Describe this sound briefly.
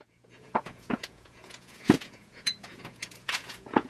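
Clicks and clatter of metal hardware and tools being handled while the latches are taken off a wooden box.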